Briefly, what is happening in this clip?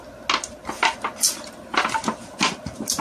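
Fingers picking through a disposable aluminium foil tray.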